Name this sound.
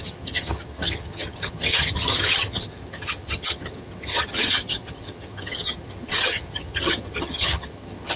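aluminium foil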